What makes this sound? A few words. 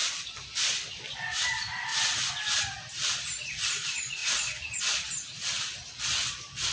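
broom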